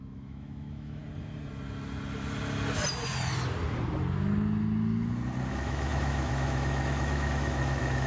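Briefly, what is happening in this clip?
Twin-turbo intercooled small-block Ford V8 of a 1964 Ford Fairlane 500 approaching, its engine note swelling and sliding in pitch.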